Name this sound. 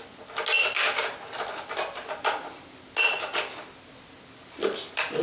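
handling noise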